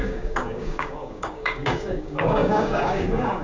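Table tennis rally: a celluloid ball pinging sharply off paddles and a table made of pushed-together classroom desks, a quick string of hits often about half a second apart.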